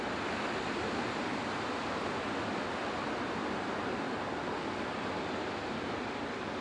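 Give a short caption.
Ocean surf washing onto the beach: a steady, unbroken rush of breaking waves.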